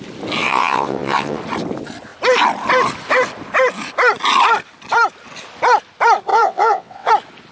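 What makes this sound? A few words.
dog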